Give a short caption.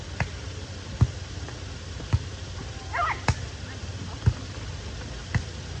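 A volleyball being struck by players' hands and forearms during a beach volleyball rally.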